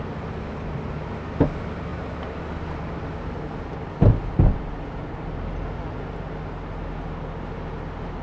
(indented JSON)
{
  "title": "neoscenes: Lobos overlook parking lot",
  "date": "2011-08-24 10:15:00",
  "latitude": "37.49",
  "longitude": "-106.80",
  "altitude": "3581",
  "timezone": "America/Denver"
}